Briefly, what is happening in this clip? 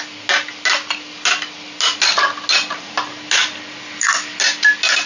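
Empty glass jars clinking and knocking against each other and the stone countertop as they are handled and sorted, with metal screw-top lids being twisted off and set down.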